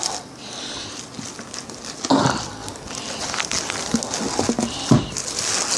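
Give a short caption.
Plastic shrink wrap crinkling and tearing in irregular bursts as it is pulled off a hardcover book, with a couple of sharp knocks from the book being handled.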